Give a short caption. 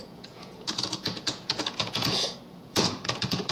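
Typing on a computer keyboard in short bursts of quick key clicks, with a few louder single clicks between them.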